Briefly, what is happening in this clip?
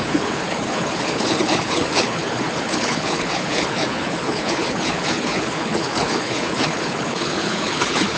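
Steady outdoor hiss with light clicks and knocks scattered through it.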